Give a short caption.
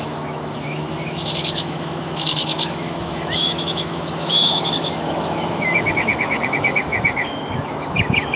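Outdoor ambience of several birds singing and calling, with quick runs of chirping notes and a few buzzy trills, over a steady low hum.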